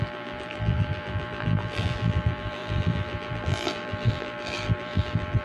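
Close-up chewing of tapioca pearls from a bubble tea: soft, irregular mouth sounds with a few brief sips or rustles, over a faint steady hum.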